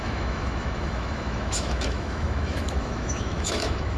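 Steady low rumble of outdoor road-traffic ambience, with a few brief higher squeaks or chirps, one near the middle and one about three-quarters of the way through.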